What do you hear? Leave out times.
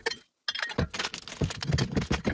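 Steel TV-bracket parts, bolts, nuts and washers clinking and clattering on a wooden workbench as they are handled and bolted together by hand, sped up to double speed.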